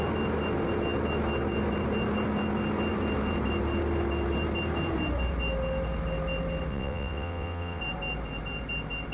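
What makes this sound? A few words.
crane engine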